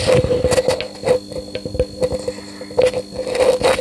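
36-watt T8 fluorescent tube fixture humming steadily, picked up at close range, with many irregular sharp clicks and crackles over the hum.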